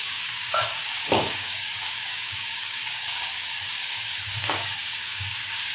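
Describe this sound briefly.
Cucumber, shiitake mushroom and bell pepper sizzling steadily in a stainless steel frying pan as they are stir-fried, with irregular knocks and scrapes of a wooden spatula against the pan.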